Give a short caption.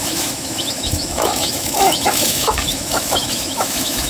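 Chickens clucking, with scattered clicks and knocks.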